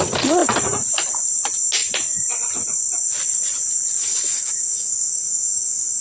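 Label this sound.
insects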